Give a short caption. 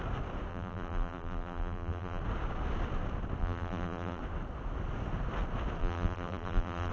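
Strong, gusty wind buffeting the camera's microphone: a steady rumbling rush of noise, heaviest in the low end, that wavers in strength with the gusts.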